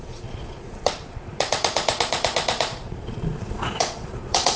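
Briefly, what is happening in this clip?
Handheld chiropractic impulse adjusting instrument firing rapid trains of sharp clicks against the back.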